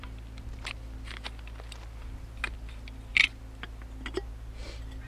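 Handling noise from hands working at objects: a run of short clicks and scrapes, with a sharper, louder click about three seconds in, over a low steady hum.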